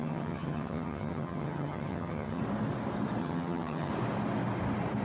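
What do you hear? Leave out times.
Steady outdoor background hiss with a faint low hum.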